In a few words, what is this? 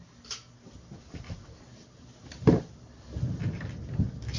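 chair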